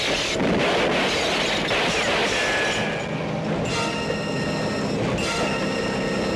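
Rushing spray of water against a car driving fast through shallow surf, dense and loud for about three seconds, then easing. From about three and a half seconds in, a steady held chord of several tones sounds over it.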